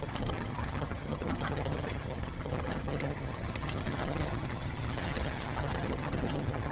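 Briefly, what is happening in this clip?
Mountain bike ridden fast down a rough, rocky trail: wind buffeting the microphone over the running noise of tyres on dirt and stones, with many small rattles and knocks from the bike.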